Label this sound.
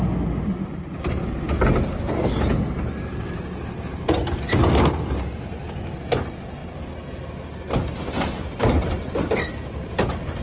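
garbage truck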